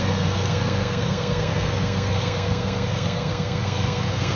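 Kubota DC-70 combine harvester's diesel engine and threshing machinery running steadily under load while cutting ripe rice: a constant low drone with a faint steady whine over it.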